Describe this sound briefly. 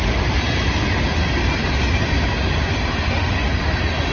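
Florida East Coast Railway freight cars (open hoppers, gondolas and a covered hopper) rolling past at speed: a steady, loud rumble of steel wheels on rail.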